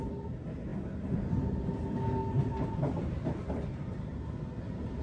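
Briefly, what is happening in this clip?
Inside a C151 metro train car with Mitsubishi Electric GTO chopper traction motors.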